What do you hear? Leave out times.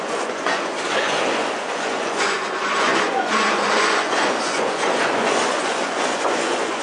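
CN freight train's railcars rolling past, a steady rumble with wheels clattering over rail joints.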